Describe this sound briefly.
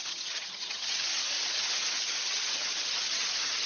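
Dry dead leaves still clinging to small trees rattling and rustling as the branches are shaken hard by hand to knock them loose, a dense steady hiss.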